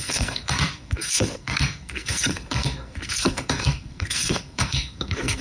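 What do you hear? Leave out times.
Yu-Gi-Oh trading cards being flipped through one at a time in the hand.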